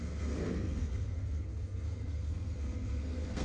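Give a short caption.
Boosted LS V8 drag-car engine heard from inside the cabin, settling to a steady, loud idle after a rev.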